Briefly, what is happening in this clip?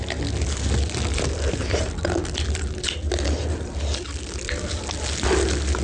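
Close-up eating sounds: biting and chewing saucy chicken wings and momos, with the crinkle of clear plastic disposable gloves and many small wet mouth clicks.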